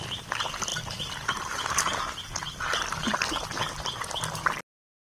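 Crab gravy bubbling at the boil in a pot over a wood fire, a steady crackling hiss with scattered pops. Over it a bird chirps, a short high call repeating about three times a second. Everything cuts off suddenly near the end.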